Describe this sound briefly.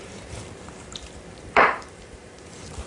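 A chef's knife cutting orange segments free on a wooden cutting board: faint small cutting sounds.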